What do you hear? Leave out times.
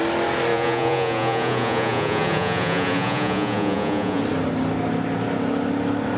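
Several V8 dirt-track stock cars racing in a pack, engines at high revs, their pitch rising and falling as they accelerate and lift through the turns.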